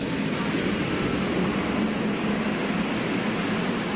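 Steady rushing noise of a steam locomotive standing in steam, with smoke rising from its chimney.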